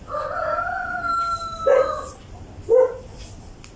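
An animal's long call of about two seconds on a nearly steady pitch, dipping slightly at the end, followed by two short, loud calls about a second apart.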